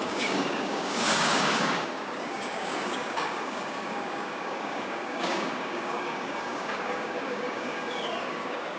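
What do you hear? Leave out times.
Car assembly-line machinery running: a steady mechanical rumble from conveyors and overhead body carriers, with scattered metallic clanks and a few short whines.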